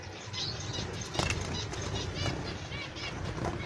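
Zebra finches in an aviary giving short, nasal beeping calls in quick series, with wing flutter and a sharp tap about one and a half seconds in.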